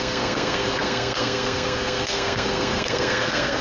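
A few faint, sharp clicks, scattered and irregular, of a hard plastic trading-card case being handled and snapped shut on a card, over a faint steady hum.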